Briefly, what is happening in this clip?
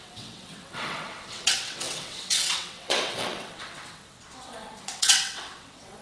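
Small bolts and a 3D-printed plastic board being handled on a workbench: scattered light clicks, taps and short scrapes as the bolts go through the servo's mounting holes.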